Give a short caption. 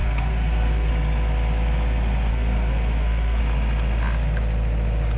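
Tractor engine running steadily at a constant speed, a loud, even low drone.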